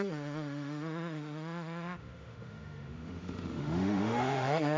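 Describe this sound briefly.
Dirt bike engines accelerating hard, one bike after another, three runs in all. Each engine note climbs in pitch, steps down at a gear change and climbs again.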